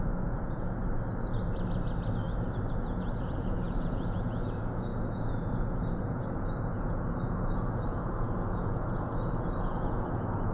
at the river Löcknitz, Grünheide - morning ambience with aircraft and distant train
early morning at the Löcknitz, a small river in east germany. attracted by the calls of bird i could not identify. it's a pity that there's a constant rumble of aircrafts, and distant freight train traffic. no such thing like silence...
(SD702, MKH8020 AB)
Grünheide (Mark), Germany, 30 April 2016